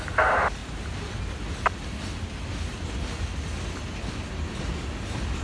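Freight train cars, autoracks and covered hoppers, rolling past with a steady low rumble of wheels on rail. There is a short, brighter noise about half a second in and a single sharp click near two seconds.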